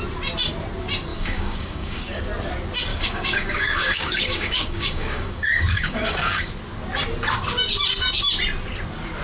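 A pair of budgerigars chattering while courting: a run of quick, high twittering chirps and clicks, busiest around four and eight seconds in.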